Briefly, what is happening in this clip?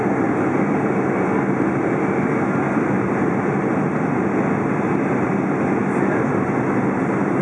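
Steady cabin noise inside a Boeing 777-200 during its approach: an even rush of airflow under the drone of its GE90 turbofan engines, with a couple of low steady hums.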